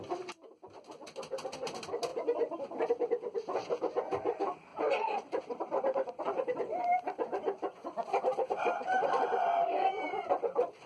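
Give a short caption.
Young roosters and other chickens in pens clucking and crowing, many calls overlapping almost without a break.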